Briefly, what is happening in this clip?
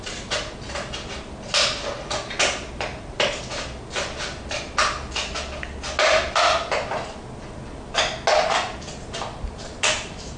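Scissors cutting through a thin plastic mineral-water bottle.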